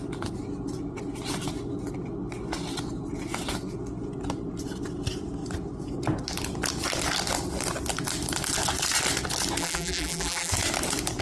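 A Magic: The Gathering booster pack's plastic wrapper being torn open and crinkled. Starts about six seconds in, after a few quiet seconds with faint clicks.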